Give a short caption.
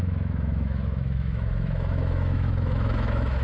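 A V-22 Osprey tiltrotor flying low overhead with its rotors tilted up, its deep rotor and engine noise loud throughout.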